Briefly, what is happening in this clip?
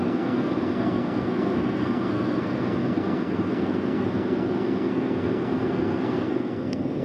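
Diesel engines of a twin-engine Caterpillar 637 wheel tractor scraper running steadily as a continuous loud drone.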